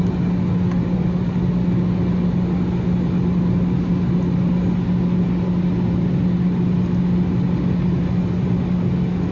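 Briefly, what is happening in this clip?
Steady cabin noise inside an Airbus A319 taxiing on the ground, its jet engines at idle, with a steady low hum.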